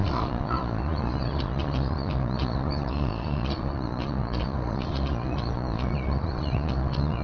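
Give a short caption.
Outdoor birdsong: many small birds chirping and calling, with some harsher crow-like calls, over a steady low rumble.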